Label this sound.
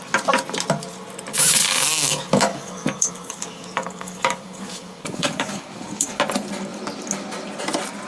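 cordless drill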